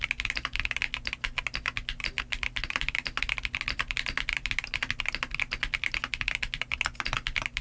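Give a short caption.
Stock Keychron V3 Max mechanical keyboard with Gateron Jupiter Banana tactile switches and double-shot OSA-profile keycaps.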